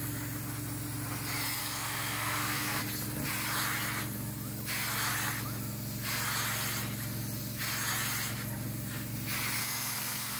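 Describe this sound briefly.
Truck-mounted upholstery extraction tool working over microfiber fabric: a steady low hum from the extraction unit, with a spraying and sucking hiss that swells and drops in repeated strokes as the tool is drawn across the fabric.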